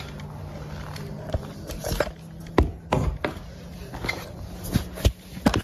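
Handling noise of a phone being picked up from a wooden floor while a bag and belongings are gathered: scrapes, rustles and sharp knocks, coming thicker near the end, over a low steady hum.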